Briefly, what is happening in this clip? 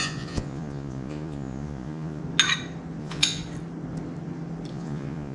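Metal spoon and fork clinking against a ceramic plate and rice bowl: a handful of short, separate clinks, over a steady low hum.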